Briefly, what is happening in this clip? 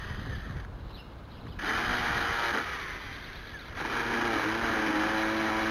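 42V cordless electric mini chainsaw run in three bursts.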